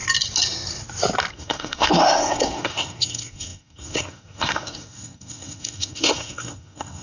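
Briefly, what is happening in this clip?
Hand digging trowel scraping and chopping into soil, with clumps of dirt and small stones being scooped and dropped in irregular crunches and knocks.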